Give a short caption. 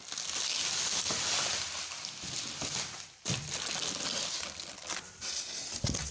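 Clear plastic wrapping crinkling and rustling as it is pulled and torn off a cardboard box by hand.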